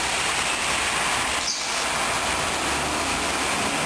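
Steady loud rumble and rush of a city bus's engine running at the platform, with a brief dip in level about halfway through.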